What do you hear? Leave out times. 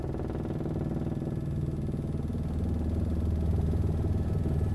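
Tour helicopter's turbine engine and rotor running steadily, heard from inside the cabin as the helicopter descends to land.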